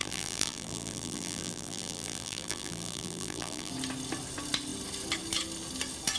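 Lamb and whole unpeeled garlic cloves sizzling steadily in a pan, with a spoon clicking against the pan every second or so as they are stirred and turned.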